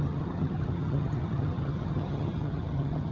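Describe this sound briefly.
Automatic tunnel car wash machinery heard from inside the car.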